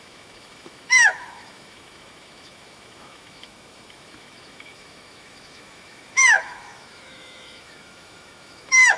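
Axis deer (chital) giving its shrill alarm bark three times, a few seconds apart. Each call is short and falls in pitch.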